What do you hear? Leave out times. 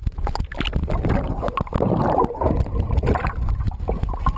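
Water gurgling and rushing over a submerged ION Pro action camera's microphone, a dense muffled rumble with crackling clicks as it moves through the water.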